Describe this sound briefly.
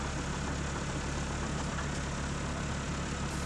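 Heavy equipment diesel engine running steadily, a constant low drone with no change in speed.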